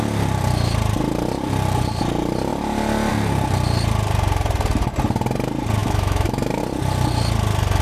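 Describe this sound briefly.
Royal Enfield Bullet 350's single-cylinder engine running at idle just after a cold first start of the morning, with its steady low thumping beat.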